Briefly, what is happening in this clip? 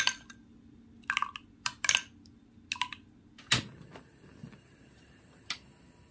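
Metal spoon clinking against a small glass bowl while stirring a thick soy-sauce and syrup seasoning: two quick runs of rapid clicks.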